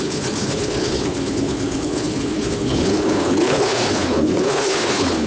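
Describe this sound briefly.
Honda H-series four-cylinder engine in an H2B-swapped Civic idling steadily.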